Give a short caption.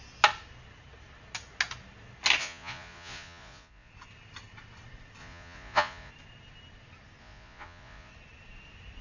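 Scattered light clicks and knocks of bamboo poles and strips being handled and set against each other.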